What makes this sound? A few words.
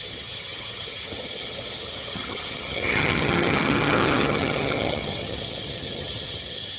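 ocean waves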